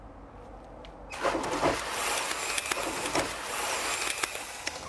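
A person plunging into a swimming pool: a sudden splash a little over a second in, then several seconds of water sloshing and churning.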